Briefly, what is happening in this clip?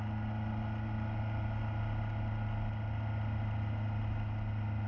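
Motorcycle engine running steadily at cruising speed, heard from a camera mounted on the bike.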